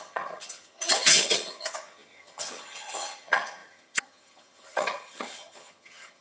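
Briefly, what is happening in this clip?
Steel woodworking clamps (F-clamps and locking C-clamps) being handled and tightened on a wooden assembly.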